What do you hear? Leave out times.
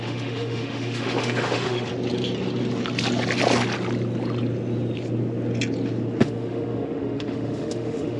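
A small hooked bass splashing at the water's surface as it is reeled in beside the boat and landed.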